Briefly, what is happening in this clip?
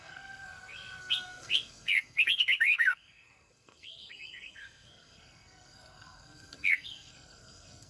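Red-whiskered bulbul singing.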